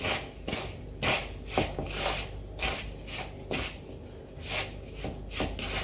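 Fingertips rubbing butter into flour in a bowl, the rubbing-in stage of shortcrust pastry: soft, repeated rustling strokes, roughly two a second.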